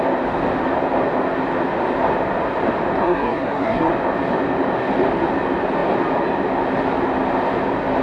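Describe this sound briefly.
Train running along the line: steady wheel and running noise from the front of the train.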